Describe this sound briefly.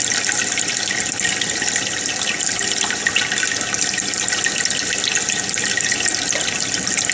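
Aquarium pump or filter sending a stream of air bubbles through the tank water: a steady bubbling and trickling with fine crackle, under a faint steady hum.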